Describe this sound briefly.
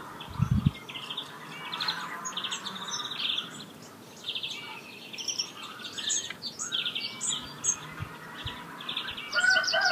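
Small songbirds chirping and singing, many overlapping quick chirps and trills, faint.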